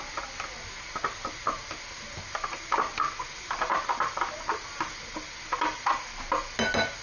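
A spoon scraping plain yogurt out of a plastic pot and tapping it off into a bowl of batter: an irregular run of short clicks and scrapes, with a few sharper knocks near the end.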